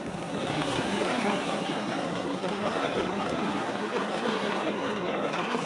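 Handheld propane torch burning with a steady rushing hiss, its flame played on a frozen outdoor spigot's threads to thaw the ice.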